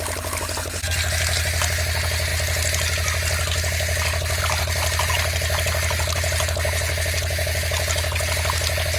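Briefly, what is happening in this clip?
Water running and splashing from an outdoor tap onto a concrete drain while metal bowls and plates are rinsed.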